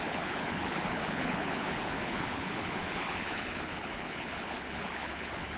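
Steady rushing noise of sea waves, with a brief knock right at the start.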